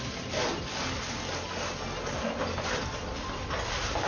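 Cardboard box of a microphone stand being handled and opened by hand: several short scrapes and rustles of the cardboard.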